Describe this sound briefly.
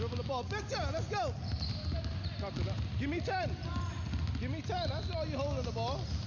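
Basketballs bouncing on a wooden sports-hall floor, several at once in an irregular patter, with players' voices in the background.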